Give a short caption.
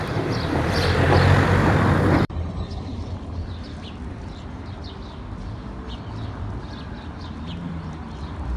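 Small birds chirping in short high calls over a faint steady background hum.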